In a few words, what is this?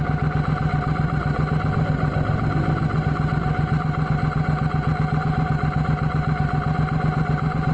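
motorcycle engine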